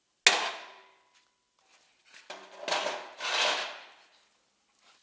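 ToughBuilt folding metal sawhorse being handled and set up on a concrete floor. About half a second in there is a single sharp clack that rings briefly. From about two and a half seconds a second, longer stretch of metal clattering and scraping follows.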